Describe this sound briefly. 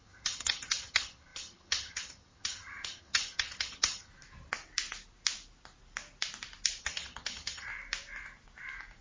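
Finger snaps and clicks played fast in drum-like runs with short breaks, imitating a tasha drum's rhythm by hand alone.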